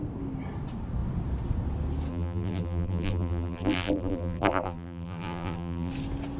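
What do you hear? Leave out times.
Heavy wooden timber blocks knocking and scraping as they are handled and set down on pavement, with a dozen or so sharp knocks spread through, over a steady low engine running.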